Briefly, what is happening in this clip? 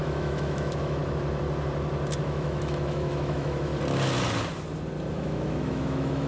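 A large engine running steadily.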